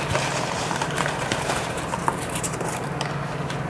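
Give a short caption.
Folded paper raffle slips tumbling and ticking inside a plastic tub as it is tipped and shaken to mix them: scattered light clicks over a steady low hum.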